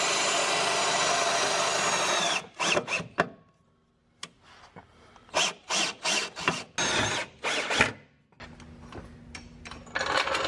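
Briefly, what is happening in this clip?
Cordless drill driving screws up into a car's underbody to fasten a steel skid plate. It makes several long, steady runs of motor whine, with clusters of short trigger-pull bursts between them.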